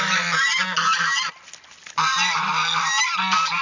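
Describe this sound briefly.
A flock of four domestic geese honking excitedly.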